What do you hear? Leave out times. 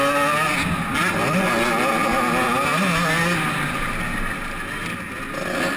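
Motocross bike engine heard from an on-board camera, revving hard and dropping off again and again as it accelerates and shifts around the track, with rough wind noise on the microphone.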